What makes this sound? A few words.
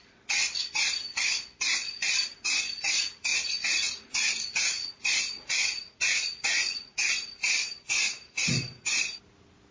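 spray paint can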